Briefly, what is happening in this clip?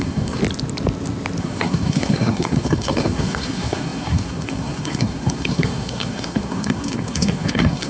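A small dog gnawing on a chew stick: irregular wet bites and crunching clicks, with a steady low hum underneath.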